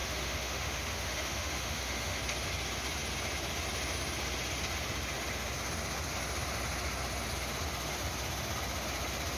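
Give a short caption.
Wirtgen crusher plant running: a loud, steady machinery noise with a deep hum underneath.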